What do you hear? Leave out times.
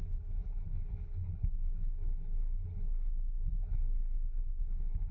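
Land Rover Discovery 2 crawling over rocky off-road ground: a steady low engine rumble.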